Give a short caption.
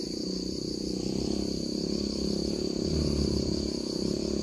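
A steady, high-pitched insect chorus of crickets or cicadas buzzing without a break, over a low, uneven rumble.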